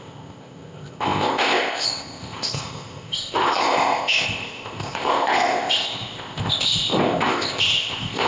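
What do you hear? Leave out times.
Squash rally: the ball hit back and forth by rackets and off the court walls, with sneakers squeaking on the wooden floor, echoing in the enclosed court.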